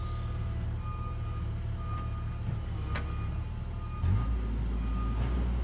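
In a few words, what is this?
excavator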